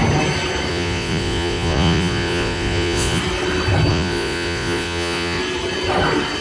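ATC CNC wood router working a sheet of board: a steady whine of several held tones over machine noise, with a brief sharp high click about two and a half seconds in.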